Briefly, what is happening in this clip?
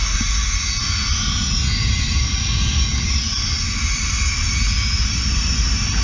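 Zipline trolley pulleys running along the steel cable with a steady high whir, over a heavy rumble of rushing wind on the microphone.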